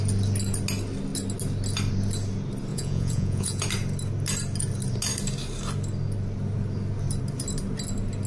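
Steel spoon clinking and scraping against a stainless steel bowl while stirring chopped green chillies in lemon juice, in irregular clinks over a steady low hum.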